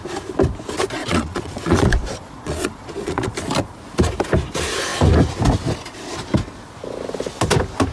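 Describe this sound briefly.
Irregular plastic clicks, knocks and rustles of a Zafira Tourer's glovebox and footwell trim being handled, on the way to the cabin pollen filter.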